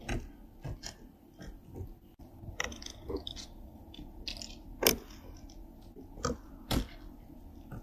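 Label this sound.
clicks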